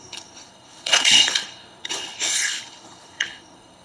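Tarot cards handled on a tabletop: a sharp card snap about a second in, then brief sliding swishes as a card is laid down on the table, and a light tick near the end.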